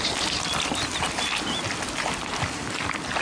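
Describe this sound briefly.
Wild boars wallowing in a mud puddle: irregular wet squelches, slaps and splashes of mud.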